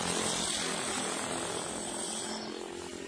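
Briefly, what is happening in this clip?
Busy road traffic: a heavy truck passes close by.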